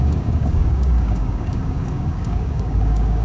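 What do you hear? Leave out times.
Road and engine noise inside a moving car: a steady low rumble that shifts abruptly in level a couple of times.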